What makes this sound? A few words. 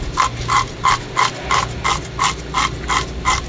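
fish scaler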